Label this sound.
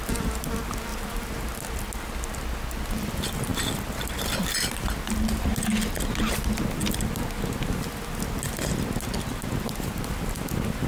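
campfire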